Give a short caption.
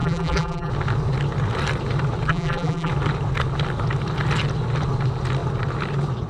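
Frigidaire Gallery dishwasher in its wash cycle, heard from inside the tub: a steady low pump hum under water spraying from the spray arms and splashing against the racks and dishes.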